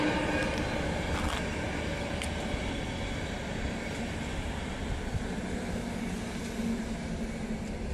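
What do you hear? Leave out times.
Passenger coaches rolling along the track behind an electric locomotive.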